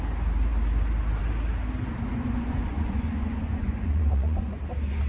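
Chickens clucking faintly over a steady low rumble, with a faint drawn-out hum through the middle.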